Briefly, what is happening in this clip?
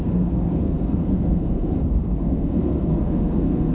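Steady low rumble of a car's road and engine noise heard from inside the cabin while cruising at expressway speed.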